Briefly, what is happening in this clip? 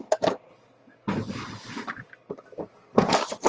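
Trading card boxes and packs being handled and opened: irregular rustling, scraping and tapping of cardboard and plastic packaging.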